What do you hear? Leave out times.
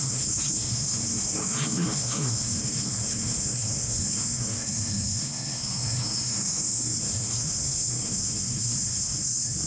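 Loud, high-pitched drone of insects in the trees, swelling and fading in slow waves, over a low hum.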